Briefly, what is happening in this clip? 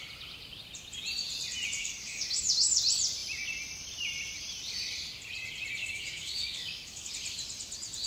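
Several songbirds chirping and trilling over one another, a continuous mix of short high-pitched calls and fast trills.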